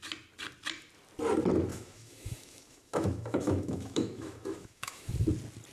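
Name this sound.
spray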